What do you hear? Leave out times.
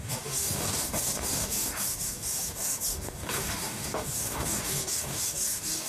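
Repeated rough rubbing and scraping strokes, uneven in pace, with scattered light knocks and brief pauses.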